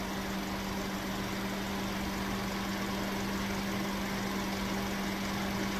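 Audi S3 8V's 2.0 TFSI four-cylinder engine idling steadily, with an even hum. It is kept running so the DSG gearbox oil is at temperature while its level is set.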